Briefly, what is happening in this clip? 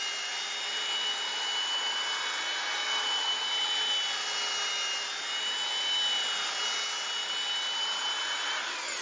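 Electric orbital sander with a dust-extraction hose running steadily on oak, a high motor whine over the sanding noise.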